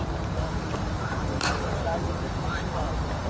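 One sharp crack of a cricket ball struck by a bat, a little under one and a half seconds in, over steady background noise and faint distant voices.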